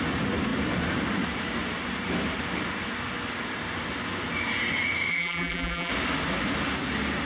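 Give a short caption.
Steady low mechanical rumble and hum of room noise inside a large hangar, with faint higher tones coming and going.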